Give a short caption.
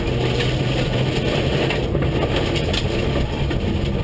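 Rally car engine running hard, heard inside the stripped cabin, over a steady rush of tyres and gravel on the loose road.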